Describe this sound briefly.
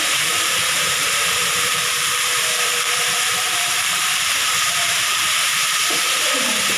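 Shredded vegetables sizzling in hot oil in an aluminium kadhai as a wooden spatula stirs and tosses them, with a few light clicks of the spatula against the pan.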